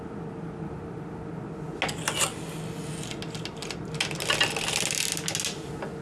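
Circular sock knitting machine being cranked: latch needles clicking through the cams in a rapid run of small metallic clicks. The clicks start about two seconds in and grow thickest just before they stop, shortly before the end.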